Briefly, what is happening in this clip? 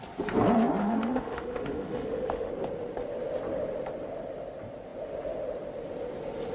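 Gunshots on a western film soundtrack.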